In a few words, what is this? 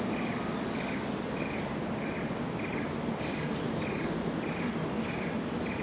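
insect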